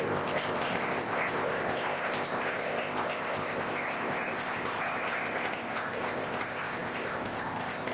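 Crowd applauding, with voices mixed in.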